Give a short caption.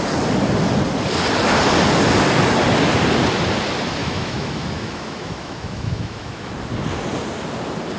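Ocean surf breaking on a sandy beach: a wide rushing wash that swells and fades in three long surges as the waves come in.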